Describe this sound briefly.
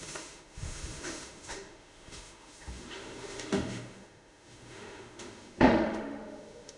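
Kitchen cabinet drawers being pulled open and pushed shut several times, with sliding runs and knocks.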